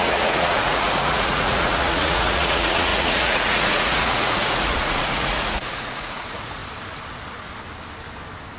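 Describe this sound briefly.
Vehicles on a rain-soaked road, tyres hissing through the water.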